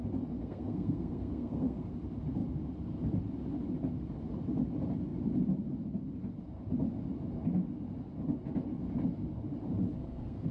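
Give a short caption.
Walahar passenger train running along the line, heard from the rear of the train: a steady rumble of the wheels on the rails, with scattered clicks.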